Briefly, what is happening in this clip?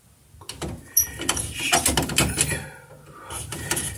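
Hands working copper wire and a tool at a metal breaker panel while terminating a conductor on a breaker: a busy run of small clicks, taps and scrapes.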